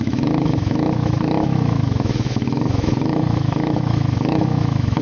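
Suzuki Gixxer SF 150's single-cylinder engine running at a steady idle through a custom exhaust with its dB killer removed: an open, unbaffled exhaust note of fast, even pulses.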